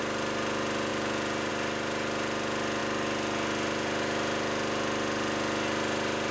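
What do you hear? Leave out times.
Hatlapa V150 reciprocating marine air compressor running steadily with a rapid, even piston beat and a pitched running note, its gauges showing it building pressure.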